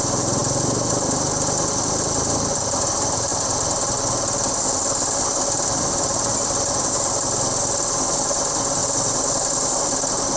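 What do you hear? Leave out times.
Metal lathe starting up and running steadily with a gear whine, spinning a spoked motorcycle wheel clamped in its chuck.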